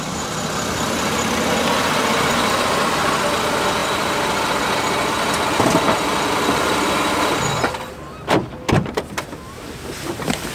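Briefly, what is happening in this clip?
A parked sedan's engine running steadily.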